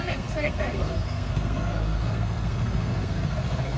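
A vehicle engine idling, a steady low hum, with people talking over it.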